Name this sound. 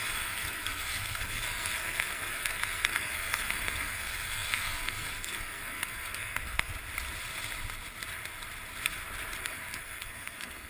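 skis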